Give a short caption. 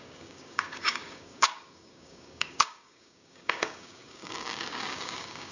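UCO Stormproof match struck against the box's striker: a few sharp scrapes.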